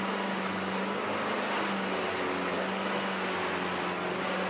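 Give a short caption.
Open river boat's engine running with a steady drone under way, over the rush and splash of water along the hull and wind.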